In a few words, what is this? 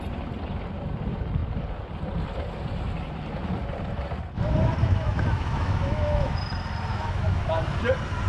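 motorcycle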